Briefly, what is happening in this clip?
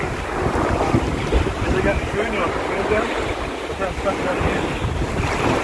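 Wind buffeting the microphone over small waves lapping in shallow water at the beach's edge. Faint voices come through now and then.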